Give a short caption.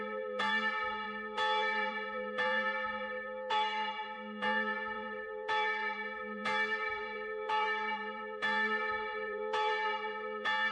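Swinging bronze church bells rung together, heard close up in the belfry.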